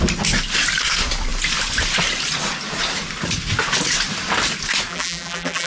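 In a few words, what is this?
water splashing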